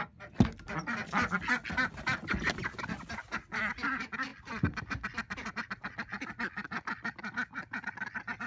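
A small flock of domestic ducks quacking over and over, several short quacks a second with calls overlapping. A latch clicks once sharply near the start.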